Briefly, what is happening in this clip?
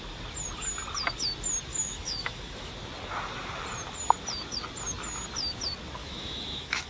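Small birds chirping in short repeated notes over a faint steady outdoor background, with scattered knocks.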